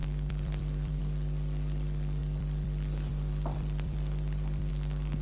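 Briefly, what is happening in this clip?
Steady electrical mains hum in the sound system.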